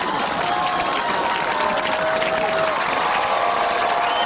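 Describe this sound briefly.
Studio audience applauding and cheering steadily, with voices calling out in the crowd.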